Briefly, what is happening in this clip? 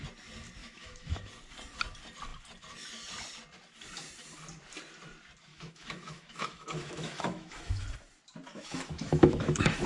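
Hand-tool work on an engine fitting: irregular clicks, scrapes and rubbing of a wrench and gloved hands unscrewing a part.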